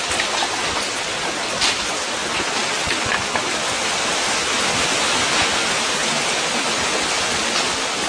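Steady rush of water in a rocky sea cove, an even hiss with a few sharp clicks about one and a half and three seconds in.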